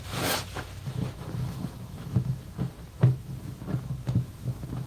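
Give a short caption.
A foam-soaked sponge being squeezed and kneaded in a sink full of thick lather.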